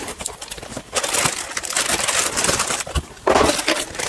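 Plastic packaging bags crinkling faintly as wrapped parcels are lifted out of a cardboard box, with a louder flurry of crinkling about three and a half seconds in.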